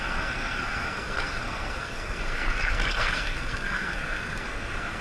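Ocean surf water sloshing close around a camera at the waterline, with a brief burst of splashing about two and a half seconds in.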